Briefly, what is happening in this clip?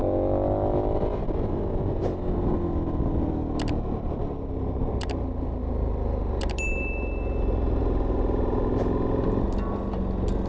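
KTM 1290 Super Adventure S V-twin engine running under way on the road, heard from the bike.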